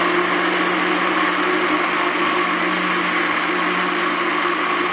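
Countertop blender running steadily at full speed, its motor giving a constant hum over the churning of a full jar of baked potato, milk and cream-caramel powder.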